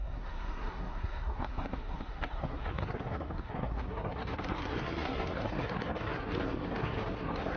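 Wind buffeting the microphone: a loud, constant low rumble with gusty crackles.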